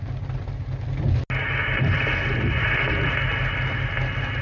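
Steady low rumble of a diesel locomotive engine heard inside the cab, with a few soft thumps. About one and a half seconds in, after a brief dropout, the cab radio's open-channel hiss comes in.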